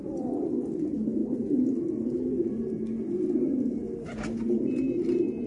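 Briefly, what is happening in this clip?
A flock of fancy domestic pigeons cooing continuously, many low coos overlapping into a steady warbling murmur, with a few short clicks now and then.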